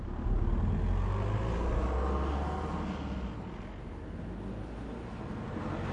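Motor vehicles passing: engine hum and tyre noise that swell about half a second in and again near the end.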